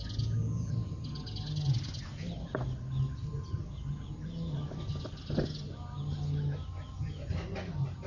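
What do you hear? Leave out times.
Small birds chirping in repeated high, trilling bursts over a low rumble.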